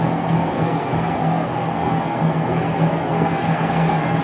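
Steady drone of running machinery: a low hum with a noisy wash over it. A faint high whine joins for about a second near the end.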